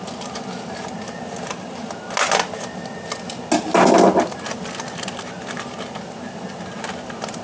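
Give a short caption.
Knife tip pricking and slitting the plastic film over a foam tray of microwave bacon: scattered sharp clicks and taps.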